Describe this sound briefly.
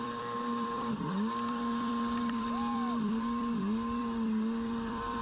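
Stand-up jet ski engine running under way. The revs dip and climb again several times.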